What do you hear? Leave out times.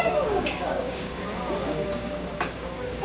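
Indistinct voices talking, with a couple of sharp clicks.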